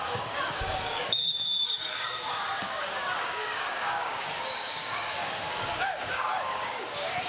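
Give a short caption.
Live gym sound of a basketball game in a large hall: a ball bouncing on the hardwood, sneakers squeaking and voices calling across the court.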